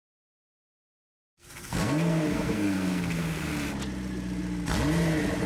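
After a second and a half of silence, a Porsche 911 GT3 flat-six breathing through an Akrapovic exhaust line and silencer blips its revs sharply up and lets them fall back. It holds a steady fast idle, then blips a second time about three seconds later.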